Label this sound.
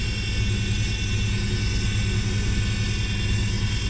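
lathe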